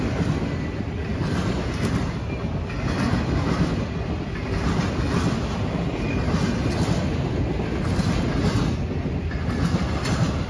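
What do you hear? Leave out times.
Autorack freight cars rolling past, their steel wheels clicking over the rail joints in a clickety-clack.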